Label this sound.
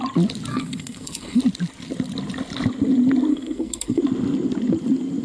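water splashing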